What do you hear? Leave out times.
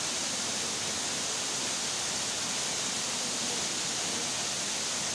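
Waterfall pouring into a muddy, swollen plunge pool: a steady, unbroken rush of falling water.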